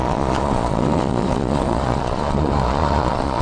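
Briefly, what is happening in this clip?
Motorcycle riding at a steady cruise, its engine and tyre noise under steady wind rushing over the microphone.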